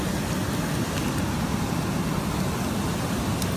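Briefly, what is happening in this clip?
Steady rushing of a wide waterfall, a constant even noise with no breaks.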